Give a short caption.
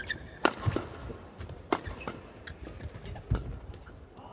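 Badminton rackets striking the shuttlecock in a fast doubles rally.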